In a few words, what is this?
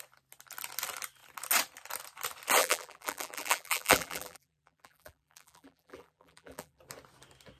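snack wrapper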